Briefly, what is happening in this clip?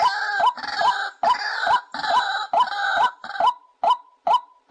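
White-breasted waterhen calls played as a bird-hunting lure.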